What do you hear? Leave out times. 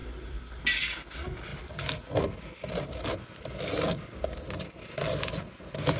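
A table fork raking wax cappings off a capped honeycomb frame to uncap it for extraction.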